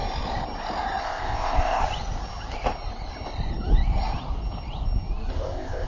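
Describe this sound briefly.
Electric RC buggies' brushless motors whining, the pitch sweeping up and down as they accelerate and brake.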